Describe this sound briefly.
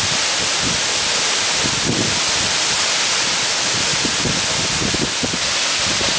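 Steady rushing of a tall twin waterfall in flood pouring into its plunge pool.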